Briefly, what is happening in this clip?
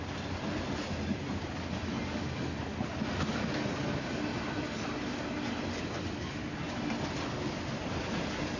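Freight flatcars loaded with steel coils rolling past: a steady rumble of steel wheels on rail, with clickety-clack as the wheels cross the rail joints.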